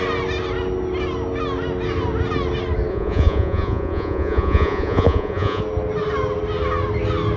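A steady, unchanging tone, fitting a Klaxon GP8 motor siren sounding its steady alert signal some way off, under a dense chorus of bird calls, several short chirps a second. A single sharp click comes about five seconds in.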